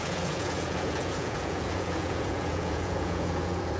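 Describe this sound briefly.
Kubota DC-105X combine harvester's diesel engine and threshing machinery running steadily, growing gradually louder as the machine comes close.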